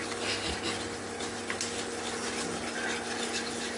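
Wooden chopsticks scraping and stirring against the bottom of a stainless steel pot, working sugar into hot oil to melt it for caramel colouring. A steady hum from the running induction cooktop sits underneath.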